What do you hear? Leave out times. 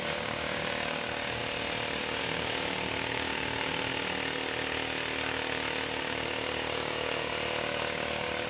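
Engine of a custom-built burnout machine running continuously at an even, unchanging pitch during a burnout, with thick tire smoke.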